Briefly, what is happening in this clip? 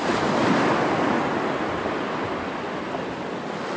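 Ocean surf.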